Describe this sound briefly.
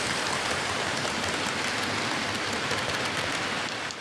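HO scale model freight train rolling along the layout track, a steady hiss of wheels on rail.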